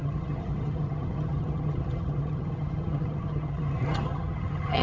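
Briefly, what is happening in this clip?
Steady low road rumble and wind noise inside a moving car's cabin.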